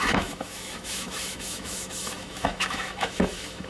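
Paper notebook being handled: pages and cover brushing and rubbing under the hands, with a sharp tap about a third of a second in and another near the end.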